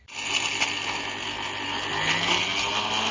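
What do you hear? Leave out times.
Electric mixer grinder's motor grinding biscuits into powder, in two runs.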